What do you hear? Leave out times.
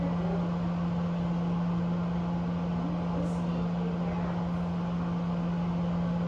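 Steady machine hum at one fixed pitch, like a running household appliance or fan.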